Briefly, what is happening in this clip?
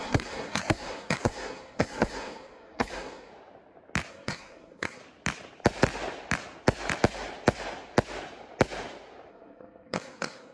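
Brothers Pyrotechnics 'Inside Job' 49-shot 500-gram firework cake firing.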